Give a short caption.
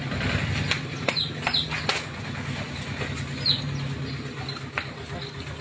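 Engine idling with a steady low hum, with short high chirps from small birds, each falling in pitch.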